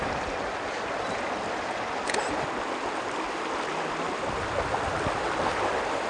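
Shallow, rocky stream rushing steadily over stones.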